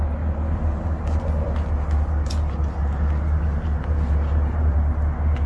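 A vehicle engine idling: a steady low rumble, with a few faint clicks over it.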